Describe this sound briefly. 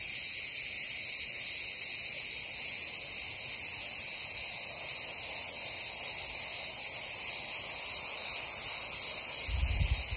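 A chorus of insects buzzing steadily at a high pitch.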